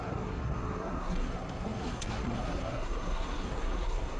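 Wind buffeting the microphone: a rough, gusting low rumble that swells and eases without any clear pitch.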